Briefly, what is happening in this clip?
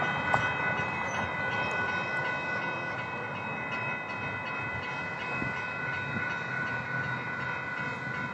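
Railroad crossing warning bell ringing continuously, a rapid, even run of metallic dings, signalling that the crossing is activated for an approaching train.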